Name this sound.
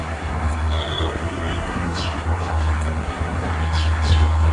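birds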